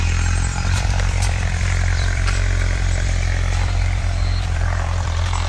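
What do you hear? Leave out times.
A motor running steadily, a low even hum that does not change.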